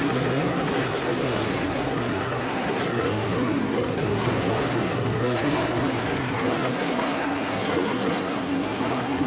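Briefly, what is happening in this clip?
Several dirt-track modified race cars running together in a race. Their engine notes overlap and rise and fall continuously as the cars accelerate and pass.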